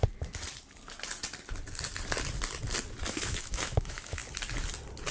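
Thin plastic shrink-wrap film crinkling as CD jewel cases wrapped in it are handled, with a few sharp clicks of hard plastic.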